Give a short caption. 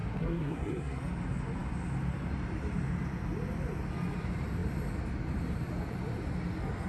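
Busy city road traffic: a steady rumble of cars, vans and trucks passing on a wide multi-lane road, with faint voices mixed in.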